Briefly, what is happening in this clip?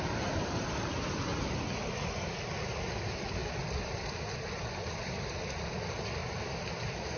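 Creek water running fast over rocks and small cascades: a steady, even rushing noise that does not change.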